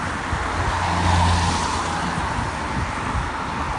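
A car passing on a wet road: tyre hiss with a low engine hum, swelling to its loudest about one and a half seconds in, then fading.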